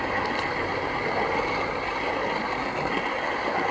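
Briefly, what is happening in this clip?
OO gauge model train running along the track, heard from on board: a steady whirr of the small electric motor and wheels on the rails. It gets somewhat louder.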